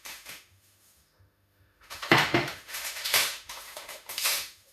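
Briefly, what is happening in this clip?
Kitchen handling noises: clicks and knocks of utensils and containers.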